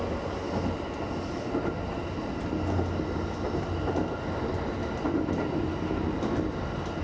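JR West 225 series electric train running at speed, heard from inside its motored lead car: a steady rumble of wheels on rail with a few faint clicks over the rails.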